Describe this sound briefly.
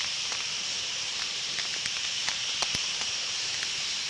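Distant fireworks popping sporadically, a dozen or so sharp single pops at irregular intervals, over a steady high-pitched hiss.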